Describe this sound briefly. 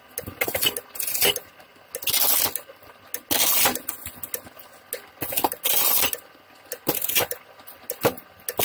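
Small disc-type branch chipper cutting a branch as it is fed in.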